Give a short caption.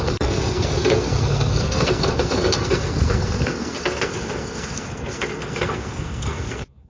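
John Deere tractor pulling a heavy 24-blade disc harrow through rough ground: the engine runs under load while the disc rattles and clanks over sticks and wood chunks. The noise fades as the tractor moves away.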